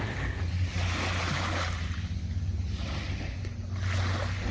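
Small waves lapping softly on a shell-and-pebble shore of calm bay water, with a soft hiss that swells and eases, over a steady low rumble.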